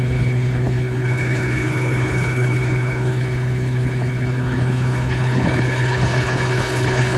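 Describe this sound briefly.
Small outboard motor pushing an aluminium jon boat, running at a steady higher speed after being put in gear.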